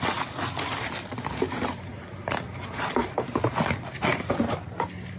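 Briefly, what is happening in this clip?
Handling sounds of an unboxing: a series of sharp knocks and taps as sandals and a cardboard shoebox are set down and moved on a wooden tabletop.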